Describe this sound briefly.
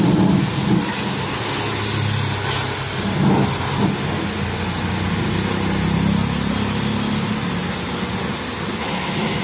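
High-pressure washer jet spraying steadily against a mud-caked tractor's rear tyre, steel cage wheel and bodywork, the water splattering off the metal and rubber.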